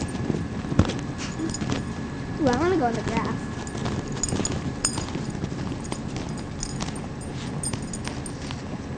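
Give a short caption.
Footsteps crunching through deep fresh snow, in irregular sharp crunches.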